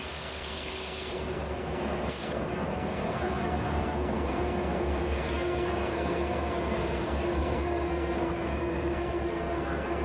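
Diesel locomotive passing slowly at close range, its engine running with a steady low hum and a held droning tone. A loud hiss fills the first second or so, and a short one comes about two seconds in.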